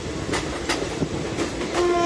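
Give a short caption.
Express train coaches running at speed, wheels clicking irregularly over rail joints and points, heard from an open coach door.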